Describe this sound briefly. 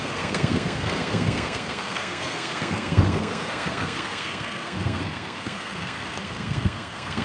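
Thunderstorm: steady rain hiss.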